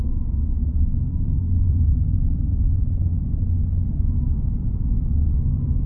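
A steady low rumble, with no other distinct event.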